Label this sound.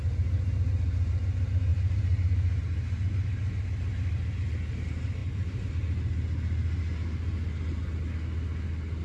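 passenger train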